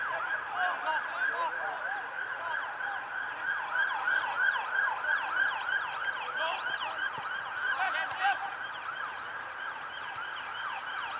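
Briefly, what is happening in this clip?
Emergency-vehicle siren on a rapid yelp.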